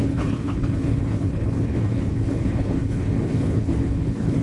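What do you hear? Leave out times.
Steady drone of an airliner's jet engines during the climb after takeoff, heard inside the cabin from a window seat over the engine: an even rushing noise with a low hum of several steady tones.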